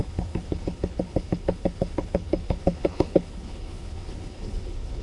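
A rapid, even run of about twenty light knocks, some six a second for about three seconds, each with a slight ringing pitch, growing louder toward the end.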